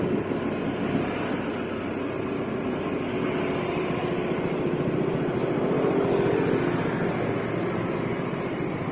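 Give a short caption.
A motor vehicle's engine running while on the move.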